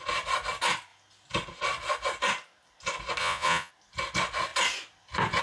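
Cleaver chopping raw fish on a wooden cutting board: about five quick runs of rapid chops, each around a second long, with short pauses between.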